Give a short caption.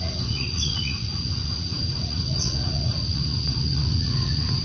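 Outdoor ambience: a steady high-pitched insect trill, with scattered faint bird chirps and a low rumble beneath.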